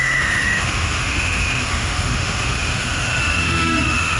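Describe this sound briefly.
A chorus of frogs calling over water, overlapping croaks rising and falling in repeated bouts.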